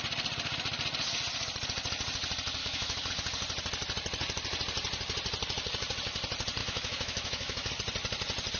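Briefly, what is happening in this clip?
Homemade engine-driven circular sawmill running steadily, its large blade ripping a teak log lengthwise into rafters, with the engine's fast even beat under the hiss of the cut.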